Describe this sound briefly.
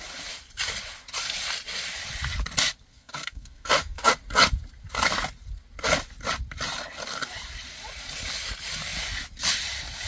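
Hand trowel scraping and rubbing across wet cement in short, irregular strokes with brief pauses, smoothing a freshly laid floor.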